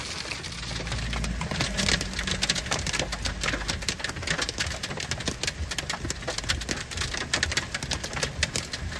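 Hail and rain pelting a car's roof and windshield, heard from inside the cabin: a steady hiss with a dense, uneven patter of sharp clicks and taps that grows thicker from about one and a half seconds in.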